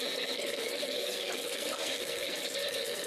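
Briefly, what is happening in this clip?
Commercial high-flame gas wok burner running steadily.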